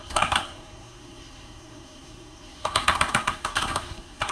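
Typing on a computer keyboard: a few keystrokes at the start, a pause of about two seconds, then a quick run of keystrokes.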